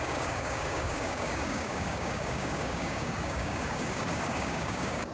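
Floodwater rushing and churning as it pours from a drainage outfall into the swollen river, a steady dense roar of water that cuts off abruptly near the end.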